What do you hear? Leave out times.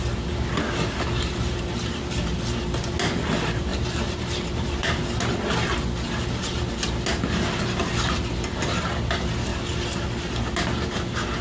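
Plastic spoon knocking and scraping against a speckled enamel pot while stirring a thick cream sauce, in scattered clacks.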